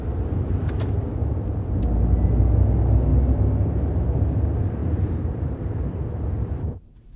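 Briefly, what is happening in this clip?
Car engine and road noise heard from inside the cabin while driving.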